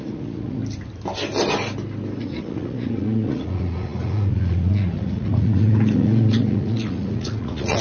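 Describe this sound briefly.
Close-miked chewing of rice mixed with dal, eaten by hand, with wet squishing mouth sounds and a few sharp wet smacks.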